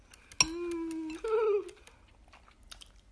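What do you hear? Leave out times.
A person eating soup from a spoon: small chewing and mouth clicks.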